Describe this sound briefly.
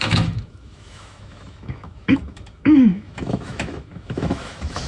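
Hinged wooden lid of a well house being handled and swung shut: scattered knocks and scrapes of wood.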